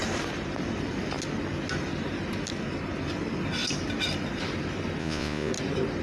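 Light metal clinks and taps, about eight of them at uneven intervals, as thick cooked mango pulp is transferred onto a ghee-greased steel plate.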